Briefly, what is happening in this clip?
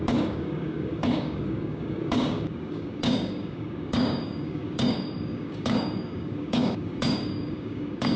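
Hand hammer striking red-hot O1 steel on an anvil to flatten it.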